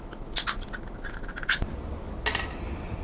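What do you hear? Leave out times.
Utility knife blade cutting and prying support material off a 3D-printed PLA part: a run of sharp plastic clicks and snaps.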